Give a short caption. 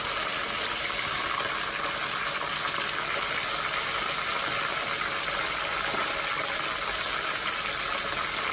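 Hot oil sizzling steadily in a deep pot as parboiled dove pieces fry to brown.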